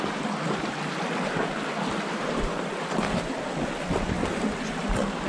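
Small mountain creek flowing: a steady rush of running water.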